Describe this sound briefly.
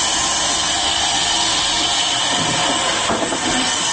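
Large sawmill band saw running steadily while a log is fed through its blade. The sound is loud and steady, with a high-pitched hiss.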